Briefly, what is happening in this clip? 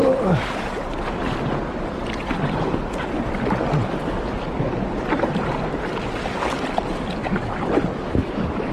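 River water rushing over a small drop in the riverbed: a steady wash broken by many short splashes.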